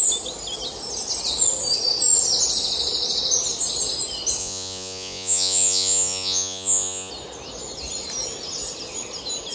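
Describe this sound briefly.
Bird chirps, short high-pitched calls in several bouts, over a steady faint background noise.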